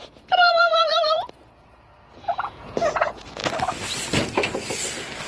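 A person's warbling, high-pitched imitation of a turkey gobble, held for about a second, made to coax the turkeys into gobbling. It is followed by low rustling and a few short soft chirps.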